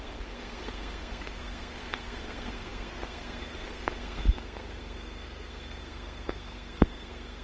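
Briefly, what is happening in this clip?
Steady hiss and hum of an old film soundtrack, with a faint steady high tone, broken by three dull low thumps.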